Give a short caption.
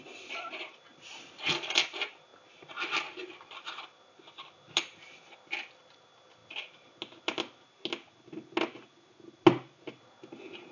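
LEGO plastic bricks being handled and pressed together: scattered sharp clicks of pieces snapping into place, with several short bursts of plastic rattling and rubbing as loose pieces are moved about.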